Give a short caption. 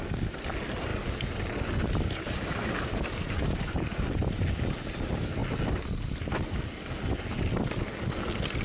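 Mountain bike ridden down a rough trail: steady tyre rumble over the ground, frequent knocks and rattles from the bike, and wind buffeting the microphone.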